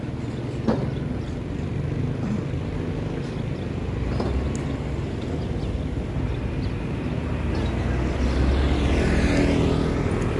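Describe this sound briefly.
Road traffic: motorbike engines and vehicles passing by.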